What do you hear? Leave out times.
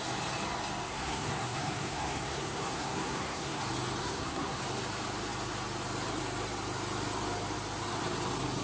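Jinhengli PC 5065 plastic crusher (granulator) running steadily, with a loud, even noise and a faint low hum from its rotor and motor.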